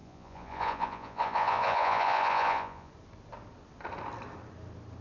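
A cloth rag scrubbing hard inside a small cup, heard as a fast, scratchy run of strokes for about two seconds. A shorter, softer rub follows near the end.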